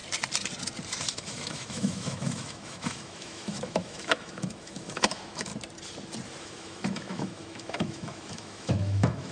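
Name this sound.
rummaging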